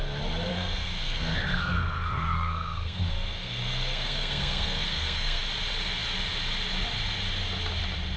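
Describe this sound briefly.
Car engine running under way with steady wind and road noise on a hood-mounted microphone.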